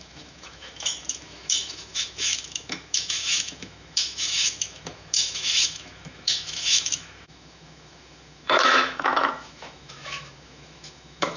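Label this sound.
kitchen utensils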